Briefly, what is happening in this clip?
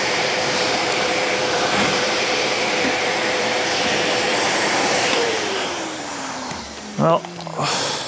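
Bosch Premium Electric Duo XXL (BSG81380UC) 1400-watt canister vacuum motor running with a steady hum and rush of air, quiet for a vacuum.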